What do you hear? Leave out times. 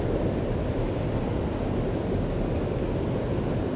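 Steady, even rush of stream water, strongest in the low range and unchanging throughout.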